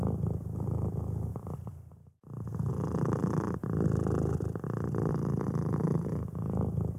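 Domestic cat purring steadily, breaking off for a moment about two seconds in and then going on.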